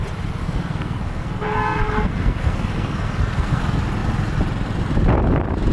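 A vehicle horn sounds once, briefly, about one and a half seconds in, over the steady low rumble of riding a two-wheeler. Wind noise on the microphone builds from about five seconds in.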